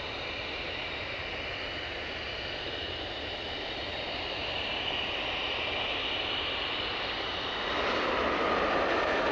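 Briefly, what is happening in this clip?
Panavia Tornado's twin RB199 turbofan jet engines running with a high whine.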